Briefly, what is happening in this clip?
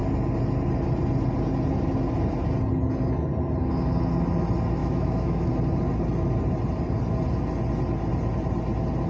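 Diesel truck engine running at road speed, heard inside the cab with steady road noise.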